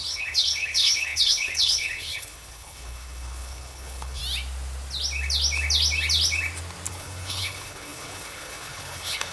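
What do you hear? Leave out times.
A small bird calling.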